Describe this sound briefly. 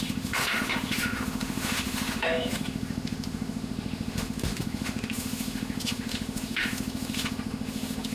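Small birds chirping, with scattered knocks and clicks.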